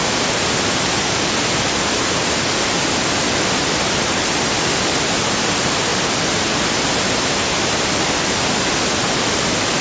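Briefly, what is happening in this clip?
Steady, even hiss like static.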